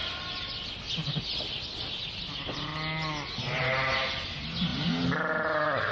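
Sheep bleating in a barn crowded with ewes and lambs: several separate bleats, the longest and loudest near the end.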